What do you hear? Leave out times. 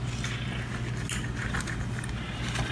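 A person chewing a mouthful of fresh sliced tomato.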